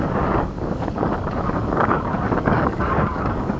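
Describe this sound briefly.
Wind buffeting the camera microphone, a rumbling noise that rises and falls in gusts.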